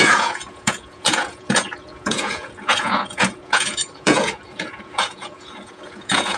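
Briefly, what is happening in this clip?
Cooking utensil knocking and scraping against a metal pot and hard crab shells as whole crabs are stirred in their simmering sauce.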